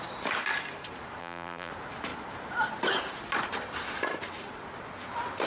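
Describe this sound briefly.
Tennis rally on a clay court: about nine sharp knocks of racket strings hitting the ball and the ball bouncing.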